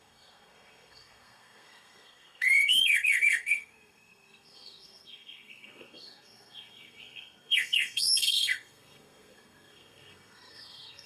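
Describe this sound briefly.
Orange-headed thrush singing loud bursts of rapid, varied, rising and falling notes.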